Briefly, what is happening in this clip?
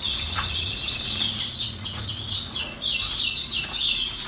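Several caged domestic canaries singing together: long runs of rapid trills with some held whistled notes, overlapping without a break.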